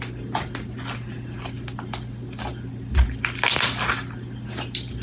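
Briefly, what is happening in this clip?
Light-green slime being kneaded, pressed and stretched by hand, giving scattered small crackles and tearing pops.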